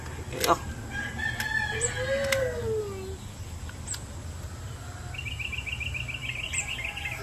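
A rooster crowing: one rising-and-falling call about two seconds in. A rapid high bird trill follows near the end, and there is a sharp click about half a second in.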